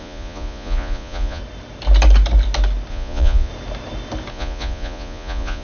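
Computer keyboard typing: faint, scattered keystrokes, with a quick run of keys about two seconds in.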